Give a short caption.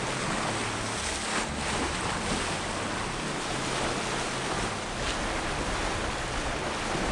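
Rough, breaking water rushing past a sailboat's hull in a tidal pass where the flood tide makes the water boil and stand up in a wave, with wind buffeting the microphone.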